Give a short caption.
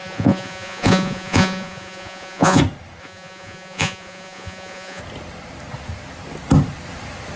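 Hand-pushed chisel chopping down through a small oak wedge and into a wooden workbench, giving about six sharp knocks at uneven intervals.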